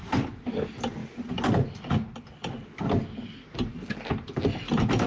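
A series of irregular knocks and clicks, six or seven in all, from things being handled inside a car's cabin around the dashboard.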